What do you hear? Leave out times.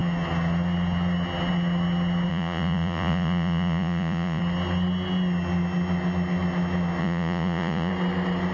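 Rotor Concept HPQ1 quadcopter's electric motors and propellers in steady flight, heard close up from the craft's own onboard camera: a continuous hum with several high whining tones above it.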